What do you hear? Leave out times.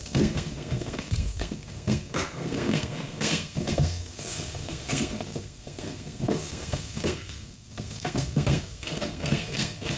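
Hands working open a cardboard toy box.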